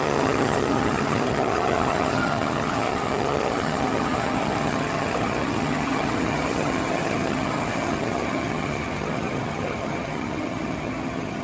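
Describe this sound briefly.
Class 628-type diesel railcar running under power as it pulls out.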